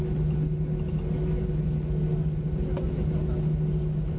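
Steady cabin hum and low rumble of an Airbus A320 taxiing after landing, its engines at idle, with a faint click about three seconds in.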